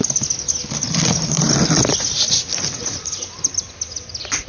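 A cardboard box being opened by hand: a knife slitting packing tape and the flaps being pulled open, with papery rustling and scraping that is loudest about a half to one and a half seconds in, among scattered small clicks.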